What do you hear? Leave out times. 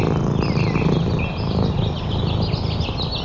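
Many small birds chirping and twittering continuously outdoors, over a steady low background rumble.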